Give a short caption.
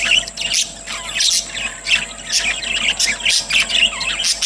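A flock of budgerigars chirping and chattering, many short rapid calls overlapping continuously.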